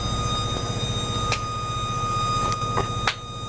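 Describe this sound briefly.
Passenger railcar's air whistle sounding one steady high tone without a break over a low steady hum.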